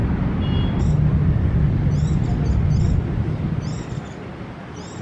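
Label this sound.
traffic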